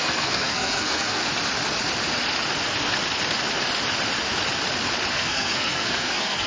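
Heavy downpour of rain mixed with hail, a steady, dense hiss.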